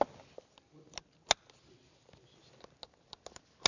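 Child car seat harness being buckled: a few short, sharp clicks of the harness tongues and buckle. The two loudest come about one and a half seconds in and near the end.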